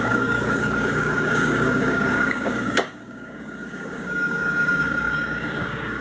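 Citroën Xsara Picasso engine idling a little low with its mass air flow sensor unplugged, a steady high whine running through it. About three seconds in a car door shuts with a sharp knock, and from then the engine is heard much quieter and muffled, as from inside the cabin.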